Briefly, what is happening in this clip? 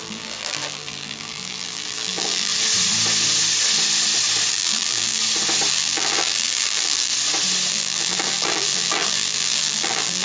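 Diced vegetables sizzling in hot oil and browned flour in a cast iron Dutch oven.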